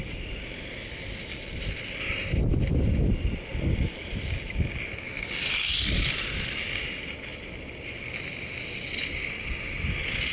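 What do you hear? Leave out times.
Silverlit RC toy motorcycle's small electric motor whining as it drives around on asphalt, the whine swelling as it passes close, over irregular low rumbles.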